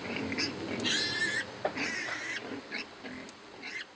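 A sow and piglets grunting as they root around, with one short high squeal about a second in.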